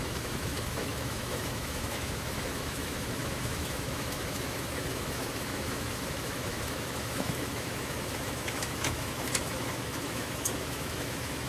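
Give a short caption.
Steady rain falling.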